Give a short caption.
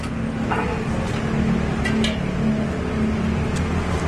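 Steady street-side background of passing traffic and engine hum, with a few sharp clicks and knocks of kitchen utensils on the stall's counter.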